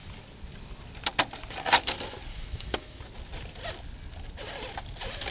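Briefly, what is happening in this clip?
Radio-controlled rock crawler clambering over rocks.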